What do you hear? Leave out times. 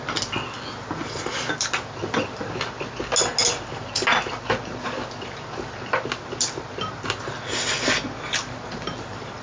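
Chopsticks and spoons clicking and scraping against ceramic bowls while eating, at irregular intervals.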